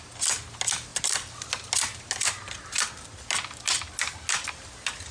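Sharp clicks of a blade knocking against a green bamboo pole as it is trimmed, about fourteen strokes at an uneven pace of two or three a second.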